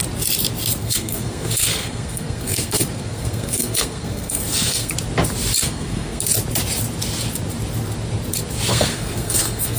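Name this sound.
scissors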